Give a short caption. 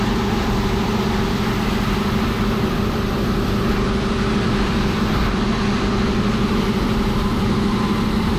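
John Deere 9670 combine harvester running steadily under harvest load, a constant mechanical hum.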